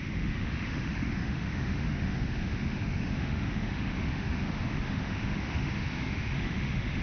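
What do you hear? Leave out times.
Rough sea surf breaking and washing over a rocky shore, a steady heavy rush, with wind buffeting the microphone.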